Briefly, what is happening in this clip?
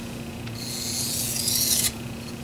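Tojiro white steel No. 2 petty knife stroked edge-trailing across a Shapton Pro 1000-grit whetstone.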